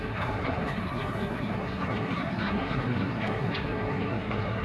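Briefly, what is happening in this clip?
A steady mechanical rumble with a hum of several held tones, continuous throughout.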